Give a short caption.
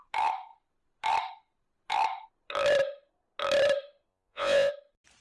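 Wooden frog guiros of several sizes croaked in turn with a stick drawn along their ridged backs.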